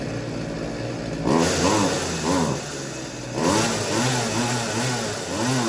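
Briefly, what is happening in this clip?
Partner 350 two-stroke chainsaw running, its throttle blipped again and again.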